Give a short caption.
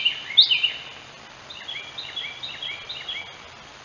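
Songbirds singing.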